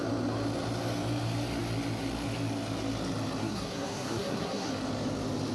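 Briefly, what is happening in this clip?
A pack of junior sprint cars racing on a dirt oval, their engines running together in a loud, steady drone.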